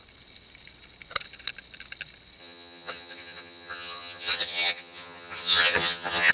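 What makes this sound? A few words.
crab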